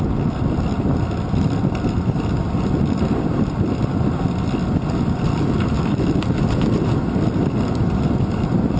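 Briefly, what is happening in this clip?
Steady low rumble of wind buffeting and road vibration on a handlebar-mounted GoPro Hero 2 as a bicycle rolls along a paved path.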